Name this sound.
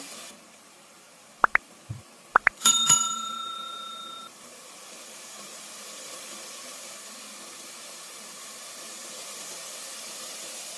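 frying food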